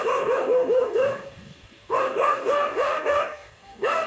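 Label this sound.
animal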